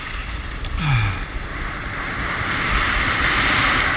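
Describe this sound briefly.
Skis sliding down a packed snow trail, with wind buffeting the camera's microphone.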